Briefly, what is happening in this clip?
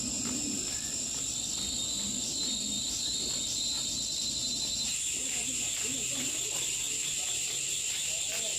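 Steady, high-pitched insect chorus.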